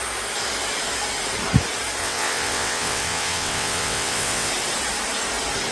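Handheld hair dryer blowing steadily while a section of hair is dried over a round brush. A brief low thump sounds about one and a half seconds in.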